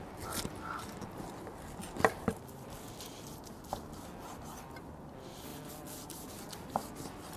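Chef's knife cutting a seared tomahawk steak away from its bone and slicing it on a wooden cutting board: faint scraping of the blade through the crust and meat, with a few sharp knocks of the knife on the board or bone, the loudest pair about one and a half seconds in.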